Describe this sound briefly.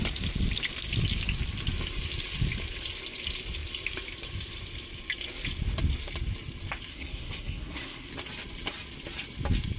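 Wet food being handled and stirred in a cooking pot: irregular sloshing and knocking over a faint steady hiss.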